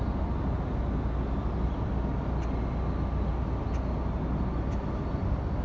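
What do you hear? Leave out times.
Steady low rumble of a diesel locomotive's engine running while switching freight cars.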